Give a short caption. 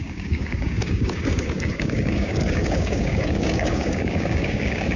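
Mountain bike riding fast over a rough dirt trail.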